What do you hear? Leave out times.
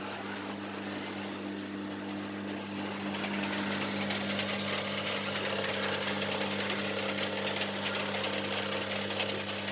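DTF (direct-to-film) printer running: a steady machine hum of motors and fans.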